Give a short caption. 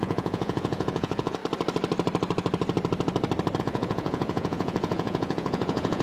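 A boat engine running steadily, a low drone with a rapid, even beat that does not change.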